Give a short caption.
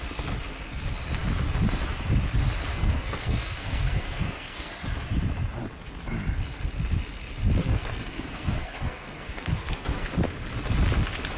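Mountain bike descending a forest singletrack, heard from a helmet-mounted camera: wind buffeting the microphone in uneven gusts over the rolling of tyres on gravel and dirt, with frequent sharp knocks and rattles from the bike over bumps.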